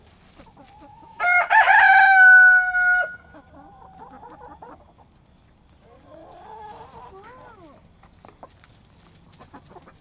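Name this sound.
rooster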